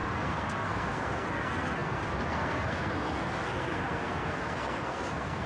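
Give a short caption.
City street traffic noise, a steady rush of cars.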